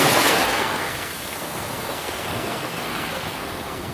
Lystis Beach, Viannos, Greece - Waves on pebbles on lystis
3 September, 10:34